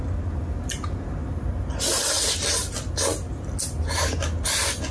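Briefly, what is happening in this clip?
Close-up eating sounds: a person chewing mouthfuls of dry stir-fried instant noodles and raw leafy greens.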